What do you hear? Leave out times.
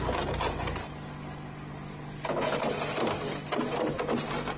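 Refrigerator humming while plastic ice-cream molds are put into its freezer compartment: a knock as the freezer flap is handled.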